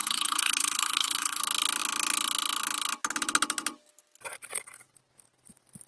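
Ball-peen hammer tapping rapidly on a steel rivet and plate over a railroad-rail anvil, peening the rivet over, the metal ringing; the hammering stops about three and a half seconds in. A few light clicks follow from a hand-lever punch.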